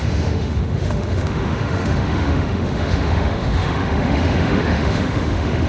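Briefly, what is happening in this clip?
Freight train rolling past: a steady rumble of wheels on rail, with a few brief, faint high squeals.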